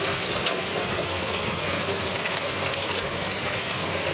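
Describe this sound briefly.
Industrial car shredder processing scrap cars: a steady, loud din of grinding and clattering metal over a low machine hum, with scattered sharp clanks.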